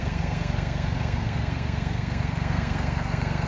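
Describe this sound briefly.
Steady outdoor ambience: a constant low rumble with an even hiss above it, and no distinct events.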